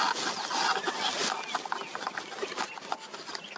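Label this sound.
birds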